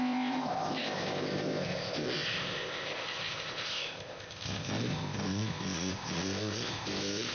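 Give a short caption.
Several bilcross cars' engines revving hard, their pitch climbing and dropping again and again with gear changes, several engines overlapping, with tyres sliding on loose gravel.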